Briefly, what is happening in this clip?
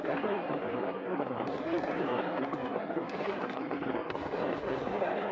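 Many fireworks and firecrackers going off at once, a dense, steady crackle and popping with no single bang standing out.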